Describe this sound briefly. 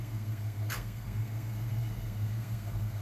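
Fox-body Ford Mustang engine idling steadily, warming up after months parked, with a ticking that the owner takes for a lifter.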